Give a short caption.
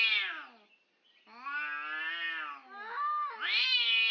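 Domestic cats yowling in a standoff: a run of long, wavering wails that rise and fall in pitch.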